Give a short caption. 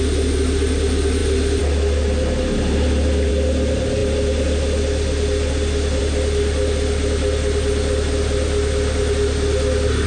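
Kennametal Dodeka 4-inch shell mill on a Makino a81nx horizontal machining center taking a roughing face cut in 6Al-4V titanium: a steady low hum with steady tones above it, under the continuous hiss and spatter of flood coolant.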